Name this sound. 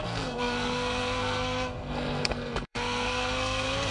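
race car engine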